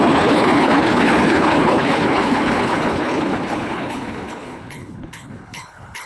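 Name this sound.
train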